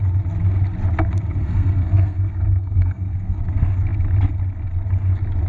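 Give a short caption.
Steady low rumble of wind buffeting and knobby fat-bike tyres rolling on pavement, picked up by a camera mounted on the moving bicycle, with scattered light clicks and rattles from bumps.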